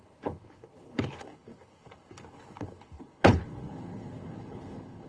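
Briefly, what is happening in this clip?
Car door handling: several clicks and thunks as the door is opened and someone climbs in.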